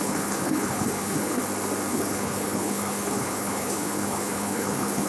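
Safari game-drive vehicle's engine idling, a steady low hum.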